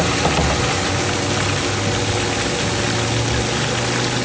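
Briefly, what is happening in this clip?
Pool pump running steadily as the sand filter is backwashed, with water rushing through the multiport valve out to the waste line.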